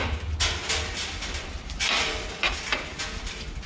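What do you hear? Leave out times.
Cordless drill spinning the metal lathe's cross-slide feed screw through a socket adapter, winding the cross slide along.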